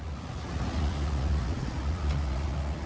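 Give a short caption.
Strong wind buffeting the microphone in a heavy, uneven low rumble, over the rush of water along the hull of a sailboat running fast through breaking seas.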